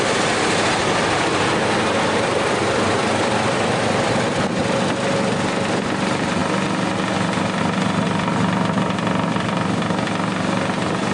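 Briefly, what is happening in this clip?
Electric wood chipper-shredder starting up.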